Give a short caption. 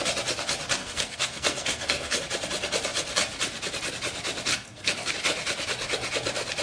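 Peeled onion rubbed fast back and forth across a flat stainless-steel hand grater: a steady scraping rasp, broken by four short pauses.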